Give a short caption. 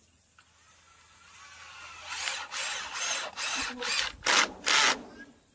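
Chickens clucking softly.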